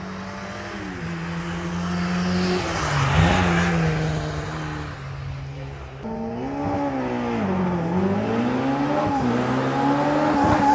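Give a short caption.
Racing car engines accelerating hard through the gears, the pitch climbing and dropping back at each gear change.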